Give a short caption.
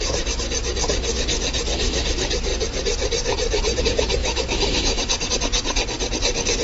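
A knife blade scraping the coating off a paper scratch-off card: a steady run of fast, fine scratching strokes.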